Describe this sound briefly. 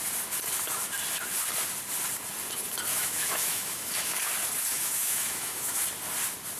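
Necktie fabric swishing and rubbing against the shirt collar and the hands as a tie is tied, very close to the microphone: an uneven run of brushy rustles and swipes with no pause.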